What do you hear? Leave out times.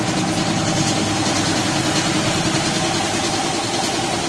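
A belt-driven piston air compressor runs with a steady, pulsing drone. A few short knocks of tire and tools being handled sound over it.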